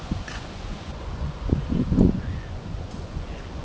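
Wind rumbling on the camera microphone outdoors, briefly louder about two seconds in.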